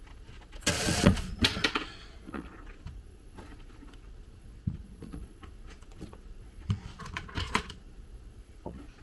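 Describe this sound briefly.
Cordless drill running in short bursts against timber boards, driving screws into the wood.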